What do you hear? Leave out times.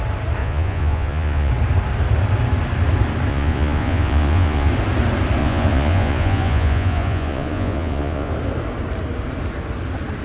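Airbus A321neo turbofan engines running as the airliner rolls along the runway.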